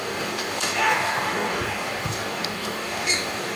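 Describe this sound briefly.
Badminton rally.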